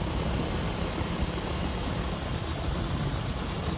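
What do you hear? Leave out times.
Motorcycle engine running at road speed, with heavy, gusting wind noise on the phone's microphone.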